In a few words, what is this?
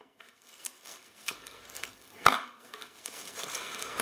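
cutlery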